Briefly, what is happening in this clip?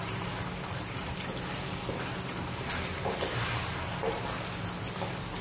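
Pork menudo sauce simmering and bubbling in a pan with freshly added pork liver, a steady sizzle, with a few light clicks scattered through it.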